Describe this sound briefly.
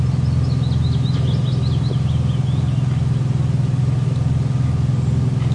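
A steady low hum with a faint pulsing beat, like a distant engine or machine running.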